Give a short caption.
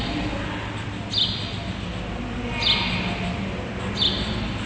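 A bird chirping.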